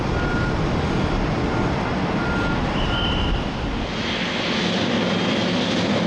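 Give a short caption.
Steady jet aircraft engine noise on an airport apron, with a continuous whine and hiss.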